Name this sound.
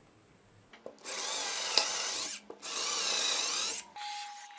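power tool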